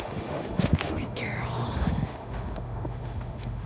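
Soft steps of a horse on dirt, with a few sharp knocks about a second in and a brief low voice sound just after.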